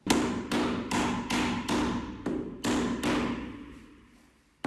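Hammer blows on a steel desk frame, driving the crossbars into the legs, each blow ringing on the metal. About ten strikes come at a steady beat of two or three a second, then a pause, then three more near the end.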